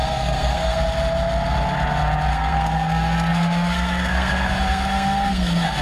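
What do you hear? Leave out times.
Caterham Seven's 2.3-litre Ford Duratec four-cylinder running hard on track.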